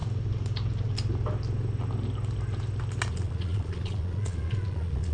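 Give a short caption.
Kittens eating wet cat food from plates: many small wet clicks and smacks of chewing and lapping, scattered irregularly, over a steady low hum.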